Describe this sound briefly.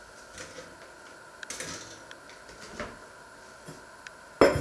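Kitchen handling sounds.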